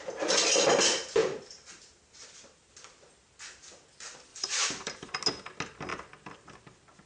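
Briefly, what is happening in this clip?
Metal parts and tools clattering and clinking as they are rummaged through and handled.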